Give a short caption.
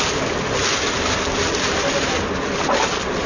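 Background din of a busy market shop.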